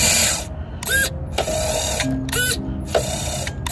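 Gear-shift servo of an FMS Toyota FJ pickup RC crawler's two-speed gearbox working back and forth: short whirs from the servo, each followed by a loud, sharp click, three clicks in all. This clicking, heard when the servo turns to change gears, is a known quirk of this truck.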